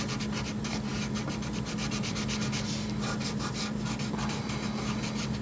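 Wax crayon rubbed quickly back and forth across paper, coloring in a large area in a fast, even run of scratchy strokes.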